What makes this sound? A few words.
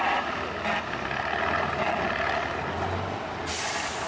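truck engine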